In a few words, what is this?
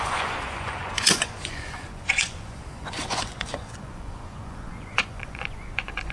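air rifle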